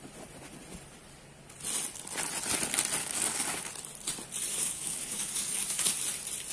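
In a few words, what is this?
plastic packaging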